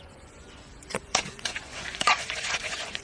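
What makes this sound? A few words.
mortar and pestle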